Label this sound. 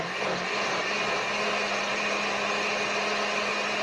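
blender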